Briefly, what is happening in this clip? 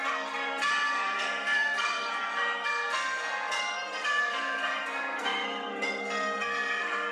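A ring of new Ecat-cast church bells in E-flat major swinging on their wheels and striking in rapid overlapping succession, rung alla romana, heard close up in the bell chamber.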